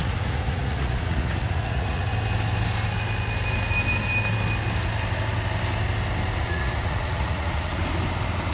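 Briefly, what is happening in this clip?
Freight train rolling on the rails: a steady low rumble of wheels.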